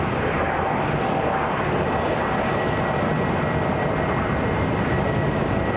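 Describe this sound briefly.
Twin-engine jet airliner taking off: a loud, steady jet engine roar through the takeoff roll and climb.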